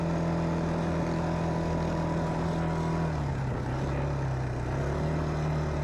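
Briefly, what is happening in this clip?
ATV engine heard from the rider's seat, running under constant throttle changes: its note rises and falls again and again as the rider opens and eases the throttle on a dirt trail.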